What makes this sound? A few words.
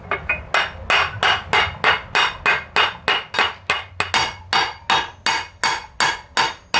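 hammer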